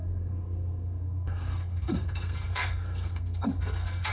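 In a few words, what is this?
breathing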